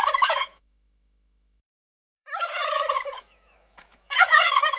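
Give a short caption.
Turkeys gobbling.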